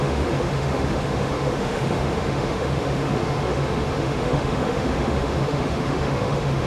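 Induced-draft gas furnace running with its burners lit and fans turning, heard as a steady fan-and-burner noise with a low hum.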